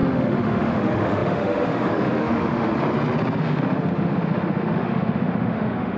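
Aircraft passing low overhead: a loud, steady drone that slowly fades over the last few seconds.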